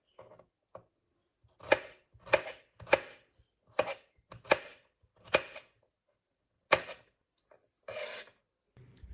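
Chef's knife chopping garlic cloves on a wooden cutting board: a run of sharp knocks, roughly one every half second to second, ending in one longer stroke shortly before the end.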